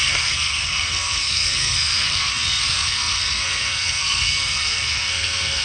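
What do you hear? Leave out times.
Steady high-pitched droning and rasping of insects in the forest canopy, with a low rumble underneath and a few soft knocks.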